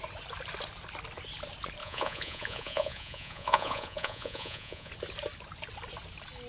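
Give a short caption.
Shallow pond water sloshing and trickling as someone wades and handles gear in it, with a few sharp splashes.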